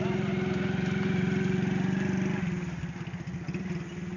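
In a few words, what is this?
engine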